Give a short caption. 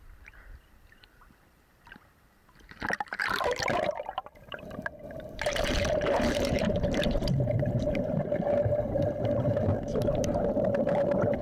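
Water gurgling and sloshing against a camera as it goes underwater.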